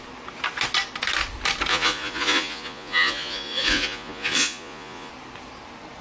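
Plastic CD caddy clicking and rattling as it is pushed into the slot of a Toshiba XM-3401B CD-ROM drive, then two sharp clacks, the second the loudest, about four seconds in as it seats.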